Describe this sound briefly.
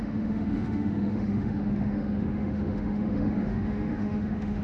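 Engine and tyre drone of a moving car heard from inside the cabin.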